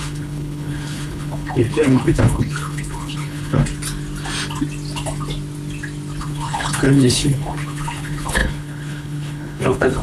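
Water running and splashing faintly at a kitchen sink, with a couple of sharp clinks, over a steady low hum; a few brief murmured words.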